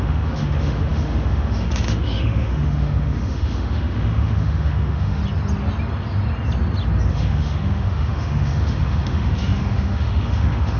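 Small birds chirping now and then over a steady low rumble; one call about two seconds in falls in pitch.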